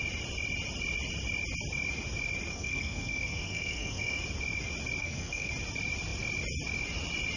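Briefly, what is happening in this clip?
Chorus of night-singing insects: crickets trilling. A steady, quickly pulsing trill holds one pitch.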